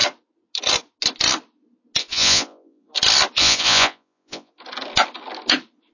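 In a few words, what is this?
magnetic balls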